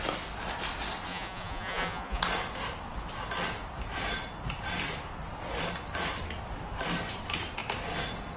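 Fine 2000-grade wet-and-dry paper scraping on an angle grinder's commutator as the armature is turned by hand to clean it: a run of short scratchy strokes with light metallic clinks.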